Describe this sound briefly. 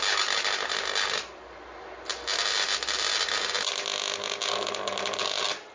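Electric arc crackling and buzzing between a microwave oven transformer's output lead and a scissor blade. It comes in bursts: three short ones.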